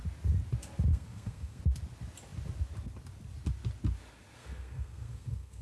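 Handling noise on a handheld camcorder being moved and set up: irregular low thumps and rumbling, with a few faint clicks.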